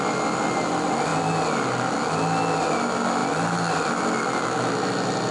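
Motor-generator test rig running: a DC drive motor on a speed controller spins a 220 V hand-blender motor used as a generator, powering a light-bulb load. Steady motor running sound with a whine that wavers gently up and down in pitch.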